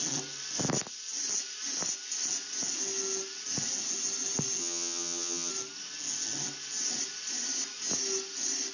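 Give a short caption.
Angle grinder with an abrasive disc grinding the steel face of a hammer head held in a vise: a high motor whine that wavers as the disc bites and eases, over a steady grinding hiss, with the loudness pulsing.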